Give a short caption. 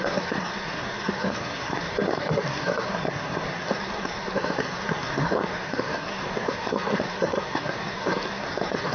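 Soft, irregular ticks and scratches of a watercolour brush making short feathery strokes on paper, over a low steady hum.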